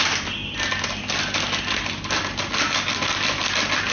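Metal spoon clinking against the inside of a ceramic mug while stirring a drink: a quick run of light clinks, thickest in the second half.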